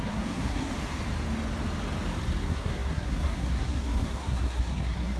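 Road traffic noise on a city street: a steady low rumble of vehicles with no distinct events.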